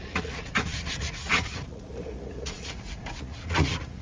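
A paintbrush scrubbed across sketchbook paper, working in paint in about five short scratchy strokes, the loudest near the end.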